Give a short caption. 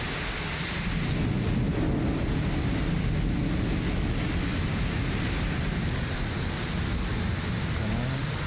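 Heavy thunderstorm: steady downpour of rain with rolling thunder rumbling low underneath.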